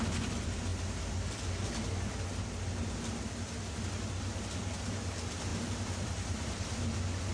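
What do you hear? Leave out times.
Steady drone of a Volvo B7R coach's diesel engine and its tyres on a wet road, heard inside the cabin, with heavy rain on the windscreen.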